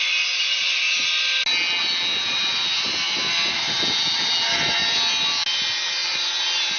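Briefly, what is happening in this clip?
Angle grinder with a thin cut-off wheel cutting through a steel tractor disc: a loud, steady, high-pitched grinding screech as the wheel bites into the metal.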